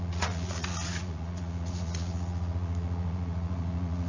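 Paper rustling and sliding in a few short swishes as a patterned-paper mat is lined up on a scrapbook album page, over a steady low hum.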